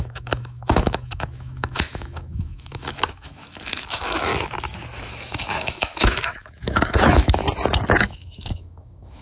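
A Hot Wheels blister card being torn open by hand. A few sharp clicks come as the plastic blister pops, and there are two longer stretches of tearing card and crinkling plastic, about four and seven seconds in.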